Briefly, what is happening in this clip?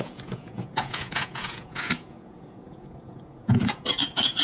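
Metal spoon stirring and scraping against a ceramic bowl of chili and soy sauce, with scattered light clicks and taps.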